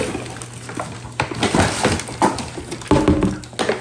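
Unpacking noise: cardboard packing sheets and cookware being handled, giving a few short knocks and light scraping. The loudest knock comes about three seconds in.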